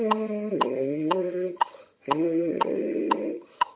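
Lips buzzing a brass-instrument mouthpiece on its own: a long held note that bends lower about a second in, then after a short break a second phrase sliding down in pitch, with a new note starting at the very end. A metronome clicks steadily under it, twice a second (120 beats a minute).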